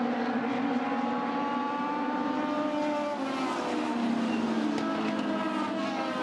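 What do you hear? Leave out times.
Several Legends race cars' Yamaha motorcycle engines running at speed around a short oval. The engine notes climb and drop back again and again as the cars accelerate and lift off, with cars passing and overlapping.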